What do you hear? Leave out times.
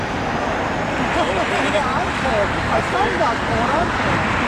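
Steady loud roar of engine noise: the jet engines of a taxiing Airbus A380 blended with road traffic.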